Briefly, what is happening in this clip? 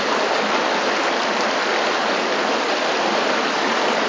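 Shallow creek running over rocks.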